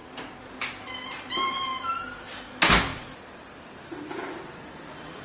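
Keys working an apartment door's lock with a series of clicks, a short high squeak from the door, then the door shuts with a loud bang about three seconds in. A faint street background follows.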